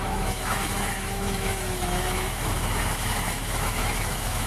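A heavy engine running steadily under a continuous hiss of hose streams spraying into a fire. A faint steady hum fades out about halfway through.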